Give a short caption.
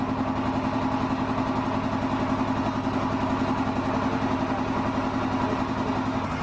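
Small boat engine running steadily, heard from on board, with a fast even throb.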